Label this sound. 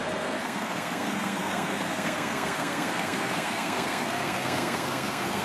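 stream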